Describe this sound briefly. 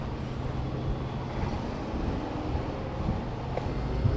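Road traffic going by close at hand: car engines and tyres making a steady low rumble.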